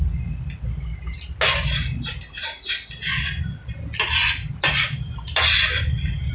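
Metal spoon scraping and clinking on a stainless steel plate as fried rice is scooped up, about four strokes, over a steady low hum.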